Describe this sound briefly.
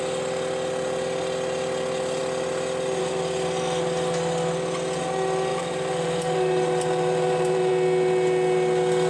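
Cat 289D3 skid steer's diesel engine running steadily, heard from inside the cab.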